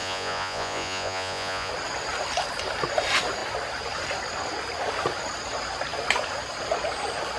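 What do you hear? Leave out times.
Steady rush of a flowing stream, with insects calling in two steady high tones. A few sharp clicks stand out.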